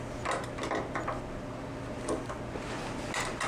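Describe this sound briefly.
Light, irregular metal clicks and taps of a wrench working the small nut that holds the condenser at a Kohler engine's breaker points.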